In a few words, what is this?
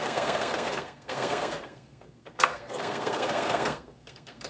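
sewing machine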